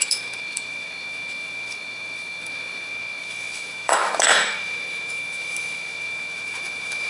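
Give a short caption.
Small metal parts of an electric drill motor clicking and clinking as they are fitted together by hand.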